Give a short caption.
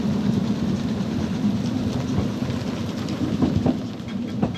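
Steady heavy rain on an open carriage of a moving narrow-gauge train, mixed with the train's low rolling rumble, with scattered sharp knocks throughout.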